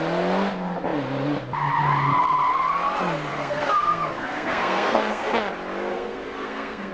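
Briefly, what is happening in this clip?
Rally car engine revving up and dropping back repeatedly through gear changes and throttle lifts.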